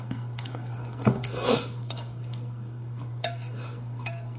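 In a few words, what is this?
fork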